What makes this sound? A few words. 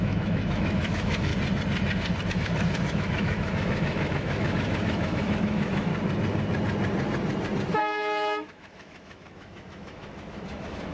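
diesel locomotive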